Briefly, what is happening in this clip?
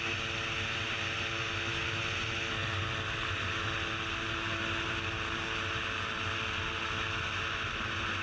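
Gyroplane's engine and propeller running steadily in flight, with wind noise over the microphone; the engine note shifts slightly a few times.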